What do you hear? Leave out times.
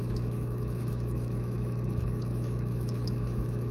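Steady low electrical hum of running aquarium equipment, with faint scattered ticks over it.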